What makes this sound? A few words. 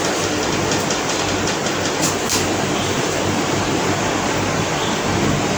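whiteboard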